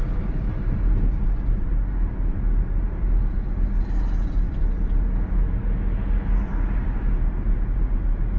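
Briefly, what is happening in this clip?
Steady low rumble of engine and road noise inside a moving car's cabin, with a few faint swells of higher noise along the way.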